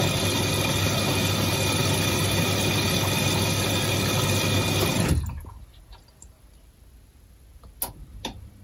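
Miele front-loading washing machine filling: water sprays into the drum with a steady hiss, then stops about five seconds in. Three faint clicks follow near the end.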